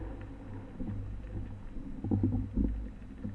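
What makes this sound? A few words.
underwater rumble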